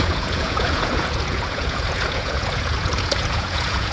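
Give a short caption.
Shallow creek water running and trickling through a blockage of sticks and leaf litter.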